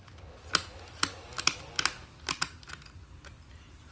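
Irregular sharp clicks and taps of fingers and a small screwdriver on a plastic audio cassette shell as it is handled, bunched in the first half.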